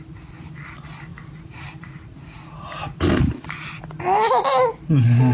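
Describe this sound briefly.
Young baby cooing and giving short, high-pitched happy squeals.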